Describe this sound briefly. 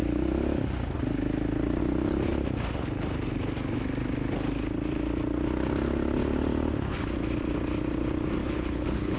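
Four-wheeler (ATV) engine running while riding along a road, its note shifting up and down a few times with speed.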